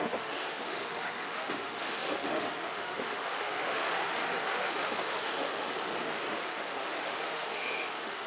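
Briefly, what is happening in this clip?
Freight train of autorack cars rolling slowly around a curve: steady wheel-on-rail rumble and clatter, with short high-pitched flange squeals coming and going from the wheels grinding through the curve.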